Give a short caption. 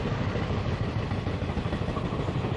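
Indian Railways passenger coaches rolling past on the rails: a steady loud rumble and rattle of wheels and bogies, with a few sharp clicks from the track.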